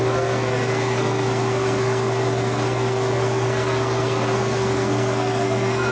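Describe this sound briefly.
Steady machine hum from spray-painting equipment: a low drone with a higher steady tone above it, unchanging throughout.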